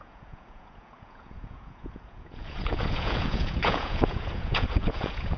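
Wind buffeting the microphone and choppy water splashing around a moving canoe. The noise starts abruptly and loudly about two and a half seconds in, with repeated sharp splashes. Before that there is only a faint low wind rumble.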